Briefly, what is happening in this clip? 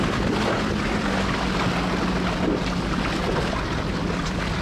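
Sea waves washing against the rocks of a breakwater, with wind buffeting the microphone. A steady low hum runs underneath.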